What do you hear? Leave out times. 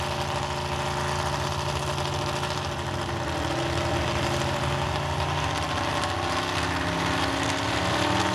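Ford pickup truck's engine running steadily.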